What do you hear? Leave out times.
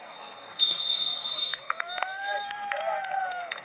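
Referee's whistle blown to end the half: a short sharp blast.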